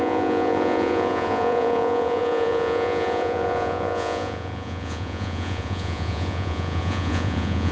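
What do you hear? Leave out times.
Norfolk Southern freight's lead locomotive, an EMD SD70M-2, sounding its air horn in long blasts.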